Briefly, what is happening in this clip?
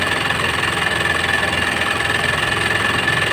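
A small engine running steadily at an even idle, its speed unchanged throughout.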